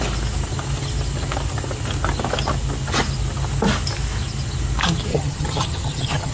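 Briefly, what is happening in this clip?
Wet feathers being pulled by hand from a scalded chicken carcass: scattered small ticks and crackles over a steady low hum.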